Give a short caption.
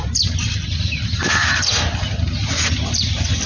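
White wire birdcage clicking and rattling as its door is opened and a hand works inside, with pearl millet seed poured by hand into a clay pot.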